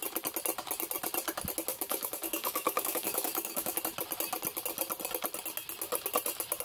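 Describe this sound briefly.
Electric hand mixer whirring as it whips egg whites into meringue, its beaters ticking rapidly against the bowl.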